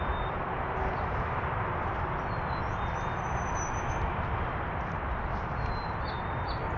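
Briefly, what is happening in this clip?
Songbirds calling.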